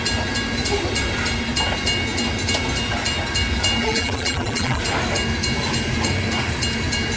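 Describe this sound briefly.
Freight train passing, a steady noise of its cars running along the rails.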